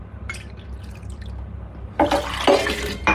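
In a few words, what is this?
pouring water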